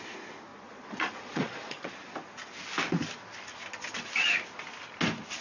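Painted canvases on wooden stretchers being taken down and set up by hand: several separate knocks and bumps of the frames, the loudest near the end, with faint rustling and a short squeak about four seconds in.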